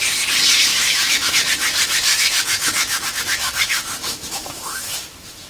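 Palms rubbed briskly together: quick, even back-and-forth strokes. Loudest about half a second in, it then grows softer and stops shortly before the end.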